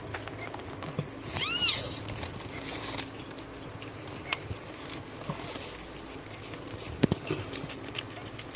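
A newborn kitten gives one short, high mew about one and a half seconds in, rising then falling in pitch. Faint wet clicks and rustles come from the mother cat licking the newborn.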